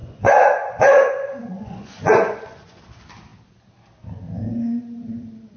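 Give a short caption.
Dog barking.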